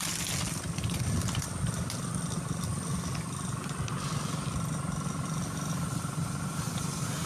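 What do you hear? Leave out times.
Steady low electrical buzz of a battery-powered electrofishing rig working in the creek.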